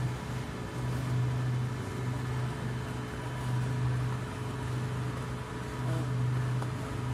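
1000 kg pan mixer running, its paddles churning a load of crumbly mix: a steady low machine hum that swells and dips in a slow, regular pulse, over a constant rushing noise.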